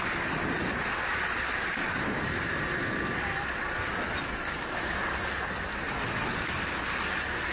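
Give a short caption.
A vehicle driving.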